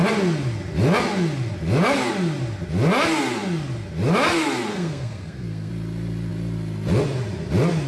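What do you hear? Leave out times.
Suzuki GSX-R600's inline-four engine running through an M4 exhaust muffler: idling steadily.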